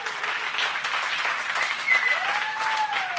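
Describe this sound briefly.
A room full of people clapping and cheering.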